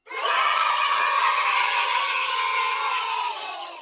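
A crowd of children cheering and shouting together, held steadily for about three seconds and then fading away near the end.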